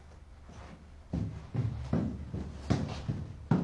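Footsteps on a stairwell: after a quiet start, about five thuds at uneven spacing in the second half.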